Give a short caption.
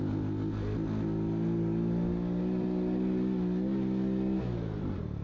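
Mondial SFC 50 moped engine running under way at a steady pitch.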